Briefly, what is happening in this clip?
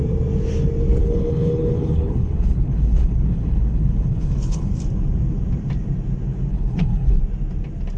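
Car engine and road noise heard inside the cabin while driving, a steady low rumble.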